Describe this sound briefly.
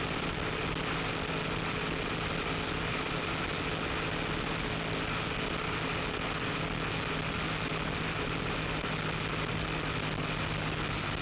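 Race boat's Chevrolet engine running at a steady, held-back speed under way, a continuous loud drone heard on board. The engine is being nursed because of an oil pressure problem.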